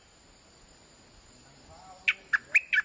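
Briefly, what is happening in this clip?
Stripe-throated bulbul calling as a caged decoy bird: bouts of rapid bubbling chirps.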